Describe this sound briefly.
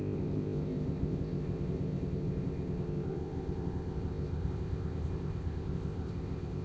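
Airbus A321 cabin noise in flight, heard at a window seat during the descent with flaps extended: a steady, deep rumble of engines and airflow. Faint high whines come and go above it.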